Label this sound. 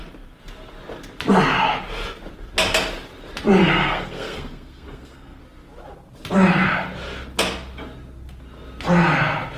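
breathing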